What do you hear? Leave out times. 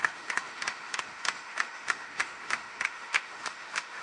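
Audience applauding at length.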